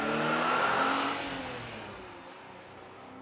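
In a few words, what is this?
car engine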